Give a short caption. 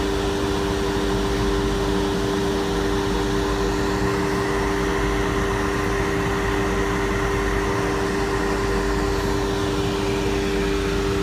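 Laser cutter running as it cuts a sheet of small stickers: a steady mechanical hum with a low, even drone.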